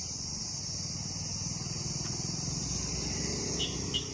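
Steady high-pitched insect drone from the roadside trees, with a motor vehicle rumbling past on the road, loudest in the second half. Three short chirps near the end.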